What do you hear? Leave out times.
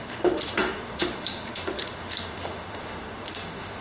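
A small child biting and chewing raw broccoli florets: irregular crisp crunches and mouth clicks.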